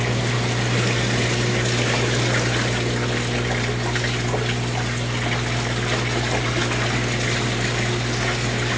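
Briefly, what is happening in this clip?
Steady running water from an aquaponic system's return pipe splashing into the fish tank, over a steady low electric hum from the circulating pump.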